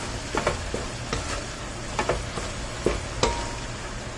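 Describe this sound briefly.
Meat and sauce sizzling steadily in a nonstick wok while a wooden spatula stirs it, with irregular scrapes and knocks of the spatula against the pan.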